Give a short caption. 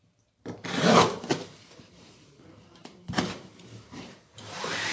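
Carpet being pulled and folded back by hand.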